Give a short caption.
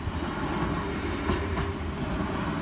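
Stadler FLIRT electric multiple unit passing over a level crossing.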